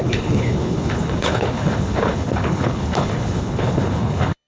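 A softball player's footsteps on infield dirt with a few sharp smacks, two of them loud, over a steady low rumble; the sound cuts off suddenly near the end.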